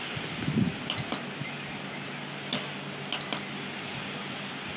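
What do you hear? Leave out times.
Control panel of a PISA electric patio heater beeping as its buttons are pressed.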